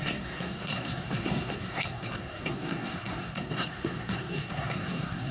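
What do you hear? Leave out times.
Scattered light clicks and taps at irregular intervals over faint background noise.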